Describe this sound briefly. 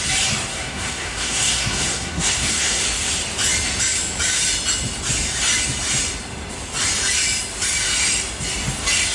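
Container freight train passing close at speed.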